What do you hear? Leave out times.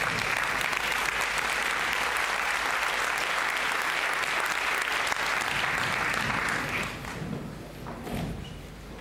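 Audience applause: a few scattered claps.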